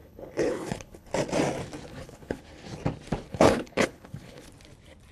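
Clear packing tape being torn by hand from a cardboard shipping case, in several short ripping pulls, the loudest a little past halfway, with the cardboard crinkling.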